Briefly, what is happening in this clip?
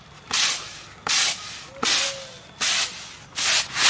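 Broken rice being winnowed on a woven bamboo winnowing tray.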